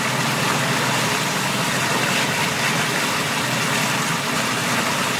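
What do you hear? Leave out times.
Motorboat engine running steadily while trolling at about five and a half knots, under an even hiss of wind and water.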